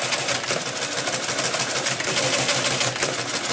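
Electric Mercedes Euklid Model 21 mechanical calculator running an automatic division. Its motor-driven works make a rapid, even clatter of calculating cycles as the carriage steps along and the counter builds up the result.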